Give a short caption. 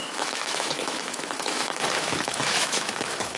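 Steady rain falling in a snowy forest, with many sharp, scattered drop hits close by.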